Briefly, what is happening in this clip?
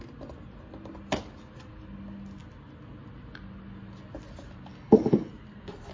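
Hands handling a hard-shell Blu-ray box set and its plastic disc cases.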